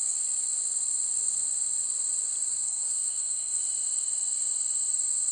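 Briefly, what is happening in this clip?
A steady, high-pitched chorus of crickets singing in unbroken trills at two pitches.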